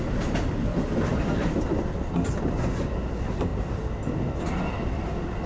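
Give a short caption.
Shin-Keisei electric commuter train running along the track, heard from inside the train: a steady rumble of wheels on rail with a few sharp clacks over rail joints.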